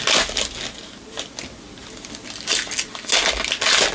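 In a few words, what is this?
card pack wrapper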